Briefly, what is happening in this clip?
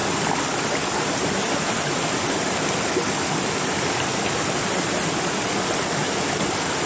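Steady rush of running water.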